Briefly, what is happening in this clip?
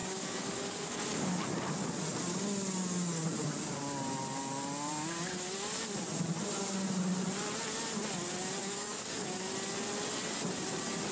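125cc two-stroke KZ2 shifter kart engine heard from on board during a lap, its pitch climbing under acceleration and dropping under braking for corners, again and again.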